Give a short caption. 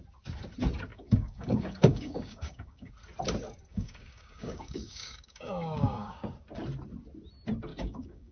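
Irregular knocks and clatter of a fishing rod being pulled from its holder on a boat and worked against a biting fish.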